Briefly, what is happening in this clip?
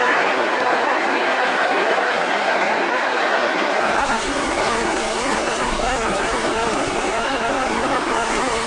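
A shallow, rocky mountain creek rushing over stones in riffles, a steady wash of water noise.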